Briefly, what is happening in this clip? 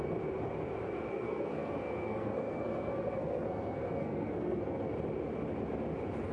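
Tokyu 8500-series electric train heard from inside a passenger car.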